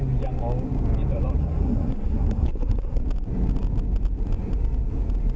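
Steady road and engine noise inside a moving taxi's cabin at expressway speed, with faint voices about half a second in.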